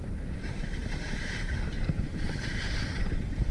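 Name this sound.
skis on snow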